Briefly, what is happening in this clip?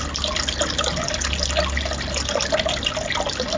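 Aquarium water trickling and splashing steadily, a dense patter of small drips and bubbles.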